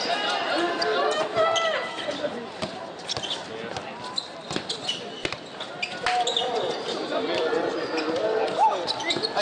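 A basketball bouncing on a hard court, with scattered sharp thuds at an irregular pace, under the voices of spectators chatting around it.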